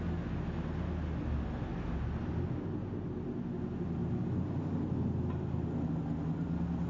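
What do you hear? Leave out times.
Slow-moving road traffic of car-carrier trucks and cars, several engines running and pulling away in turn with their pitch rising and falling.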